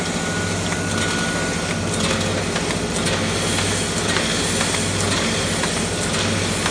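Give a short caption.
Ryobi 3302M two-colour offset printing press running with a steady mechanical clatter and a thin high whine.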